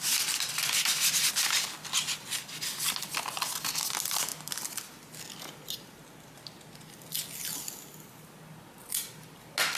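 Paper envelope and sticker sheets rustling and crinkling as they are handled and folded, busiest in the first four seconds or so. Then it goes quieter with a few small taps. Near the end come a couple of short sharp rips of tape being pulled from a dispenser.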